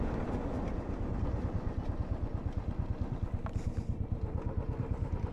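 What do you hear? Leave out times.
Motorcycle engine running under way at low speed, its pitch stepping up and down a few times as the throttle changes.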